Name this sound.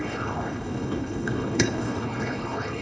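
fork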